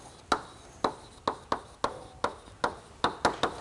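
Chalk writing on a blackboard: a series of short, sharp taps as each stroke hits the board, about two a second at first and coming faster near the end, where the loudest tap falls.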